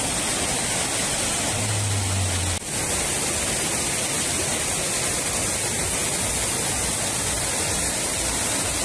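Waterfall rushing, a loud, steady hiss of falling water that breaks off briefly a little under three seconds in.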